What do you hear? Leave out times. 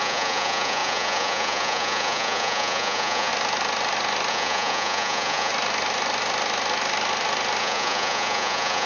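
Film projector running: a steady mechanical whirr and clatter that does not change.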